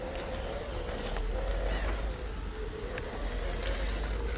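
WPL C24 RC crawler's electric motor and gearbox whining at a steady, slightly wavering pitch as it crawls over stones, with a few light clicks of tyres on rock in the second half. Low wind rumble on the microphone underneath.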